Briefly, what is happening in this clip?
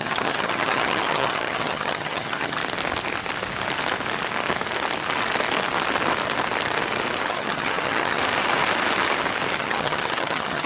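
Steady rain falling on concrete and other hard surfaces, an even hiss with no breaks.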